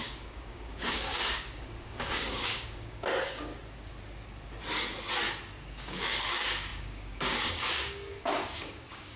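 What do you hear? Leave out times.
Wide drywall taping knife scraped across a patch, spreading and smoothing joint compound.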